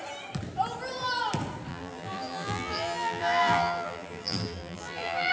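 Basketball bouncing on a hardwood gym floor, a run of low thuds starting under half a second in, with players' and spectators' voices echoing in the gym.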